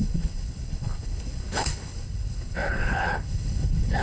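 A 3-wood striking a golf ball out of the rough: one sharp click about two seconds in, the shot caught clumsily and heavy. A short wavering voice-like call follows about a second later.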